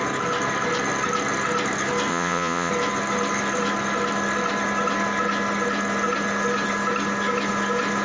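Mughal Sunrise desi black diesel oil engine (18/20 HP, rated 300 RPM) running steadily at slow speed, turning its flywheel and the belt-driven pulleys. It is a steady mechanical run with a regular train of short clicks over a constant hum and whine.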